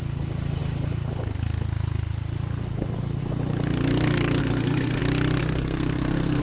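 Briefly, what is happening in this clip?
Motorcycle engine running steadily at low road speed, heard from the rider's seat.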